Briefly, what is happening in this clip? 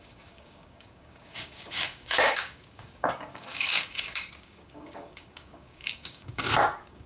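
Knife slicing onions on a wooden cutting board: about a dozen crisp, separate cuts at uneven spacing.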